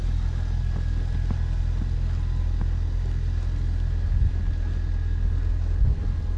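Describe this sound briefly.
Blizzard wind buffeting the microphone as a steady low rumble.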